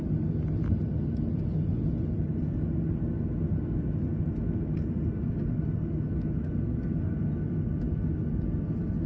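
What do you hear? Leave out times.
Steady low rumble of a jet airliner's engines heard from inside the passenger cabin as the plane taxis, with a few faint clicks.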